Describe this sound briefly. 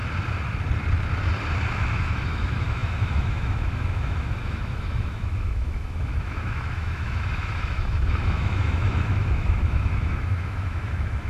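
Air rushing past a paraglider's camera during flight: a steady low rumble of wind buffeting the microphone, with a higher steady whine above it that briefly drops out a few times.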